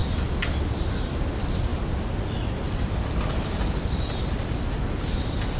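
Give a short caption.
Small birds chirping and singing on and off, with many short high-pitched calls, faint over a quiet background.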